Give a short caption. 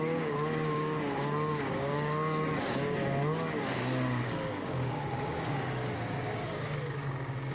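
Ski-Doo snowmobile engine, heard from the rider's seat, revving up and down over and over as the rider works the throttle through the snow.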